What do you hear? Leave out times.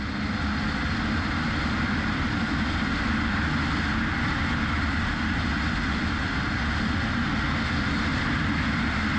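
Enduro dirt bike engine running steadily at speed on a gravel track, heard from the rider's own bike.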